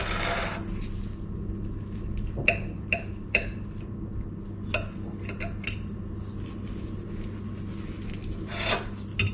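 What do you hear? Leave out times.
Metal knife and fork cutting potato patties on a ceramic plate: two longer scrapes across the plate and several sharp, ringing clinks of cutlery on china, over a steady low hum.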